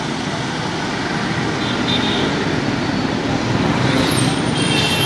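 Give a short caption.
Street traffic ambience: a steady wash of road noise from passing motorbikes and vehicles.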